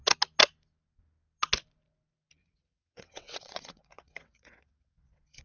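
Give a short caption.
Hard plastic clicks, scrapes and rattles as a toy remote-control stunt car is handled and an action figure is pressed onto it.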